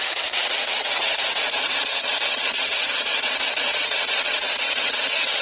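Radio static from a ghost-hunting spirit box sweeping through stations: a steady loud hiss chopped in a fast, even rhythm several times a second.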